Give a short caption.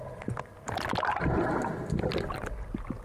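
Water gurgling and sloshing with frequent sharp clicks and knocks, in uneven swells.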